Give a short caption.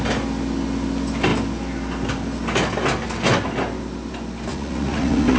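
Excavator engine running steadily, heard from inside the cab, with many irregular knocks and scrapes as the steel bucket pushes and sets down concrete drain covers in loose soil.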